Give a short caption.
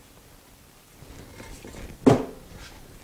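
Light metallic clicks and handling noise as a small spring clip is fitted by hand onto a car's metal shifter plate.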